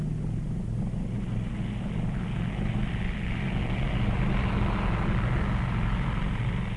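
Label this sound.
propeller aircraft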